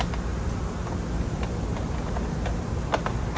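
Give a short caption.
Scattered light clicks and taps of a Yakima JayLow kayak rack's clamp being fitted and tightened by hand onto a roof crossbar.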